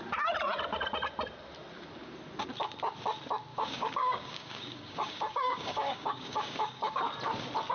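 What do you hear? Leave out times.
Chickens calling repeatedly.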